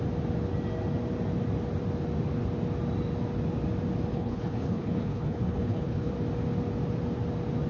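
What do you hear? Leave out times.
Steady railway-station platform background.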